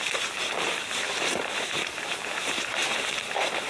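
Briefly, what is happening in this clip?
Footsteps walking through dry dead bracken and forest undergrowth: continuous rustling and crunching underfoot, with frequent small cracks and a few louder snaps of stems and twigs.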